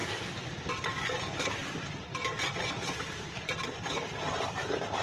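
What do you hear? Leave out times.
A long metal ladle stirs and scrapes chicken, potatoes and masala frying in a large aluminium pot, clinking often against the pot's sides. There are a few light taps first.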